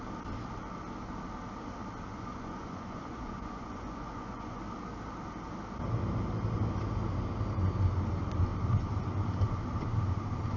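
Car heard from inside its cabin: a steady low hum while stopped, then from about six seconds in a louder low engine and road rumble while driving.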